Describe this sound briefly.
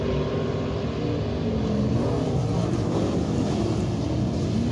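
Several IMCA stock cars' V8 engines racing, loud and continuous, their pitch rising and falling as the drivers get on and off the throttle around the track.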